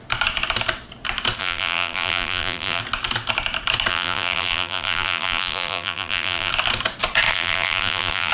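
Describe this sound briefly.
Mechanical keyboard, an Ajazz AK33 fitted with Zealio tactile switches.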